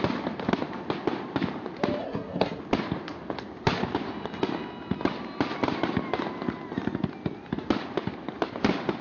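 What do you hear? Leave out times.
Fireworks display.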